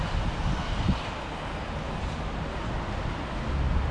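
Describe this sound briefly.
Wind buffeting the camera microphone outdoors.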